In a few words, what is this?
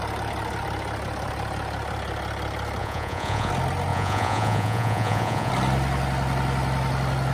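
diesel truck engine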